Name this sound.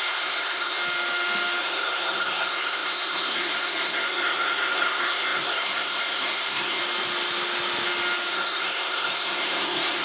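CNC mill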